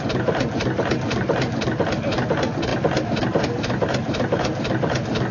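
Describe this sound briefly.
Burrell Gold Medal Tractor steam engine running steadily, its crosshead, connecting rod and valve gear clattering in a fast, even rhythm.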